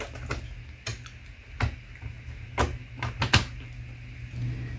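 A few faint, irregular plastic clicks as hands press on an HP Pavilion x360 laptop's keyboard and palm-rest deck, over a steady low hum.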